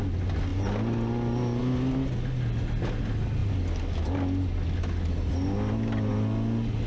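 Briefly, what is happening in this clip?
Car engine driven hard through an autoslalom course, revving up and dropping back again and again.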